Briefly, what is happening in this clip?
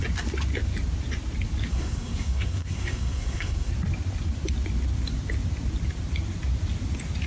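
Close-miked chewing and crunching of a deep-fried egg roll.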